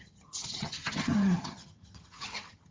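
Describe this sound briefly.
Tarot cards being handled: a soft rustle and slide of card stock in several short bouts.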